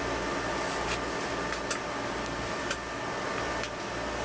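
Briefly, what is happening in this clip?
Scattered metallic clinks and taps of an open-end wrench turning nuts on threaded steel rods bolted through a steel wheel rim, over a steady mechanical hum.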